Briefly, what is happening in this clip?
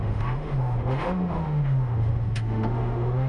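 Peugeot 106 rally car's engine at full throttle, heard from inside the cabin. The revs climb steadily and fall sharply at each gear change.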